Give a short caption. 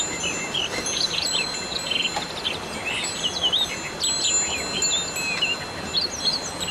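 Wind chimes ringing on and off, several high tones overlapping and fading.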